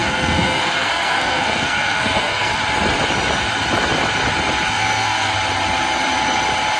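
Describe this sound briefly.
Bucket truck's MaxxForce 9 diesel running steadily to drive the Altec boom's hydraulics as the boom raises, a constant drone with a steady whine on top.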